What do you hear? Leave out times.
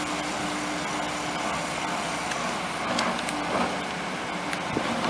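Tracked excavator's diesel engine running steadily close by.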